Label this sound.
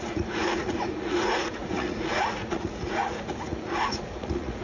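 cornstarch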